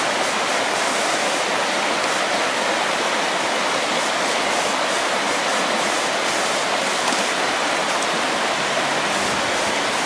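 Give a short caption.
Rushing creek water, a loud steady rush.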